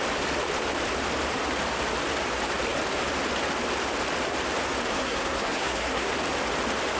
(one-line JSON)
{"title": "Gießen, Deutschland - Wieseck after Rainfall", "date": "2014-06-13 12:51:00", "description": "There had been a rain storm the night before, and the riverlet \"Wieseck\" sounded now much more impressive... compared to its usual state :)\nRecorded with a ZoomH4N", "latitude": "50.59", "longitude": "8.69", "altitude": "158", "timezone": "Europe/Berlin"}